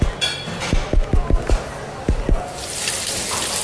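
Quick kitchen cooking sounds: a run of about eight soft, low thuds in the first two and a half seconds, then burgers starting to sizzle on a hot griddle, the hiss swelling near the end.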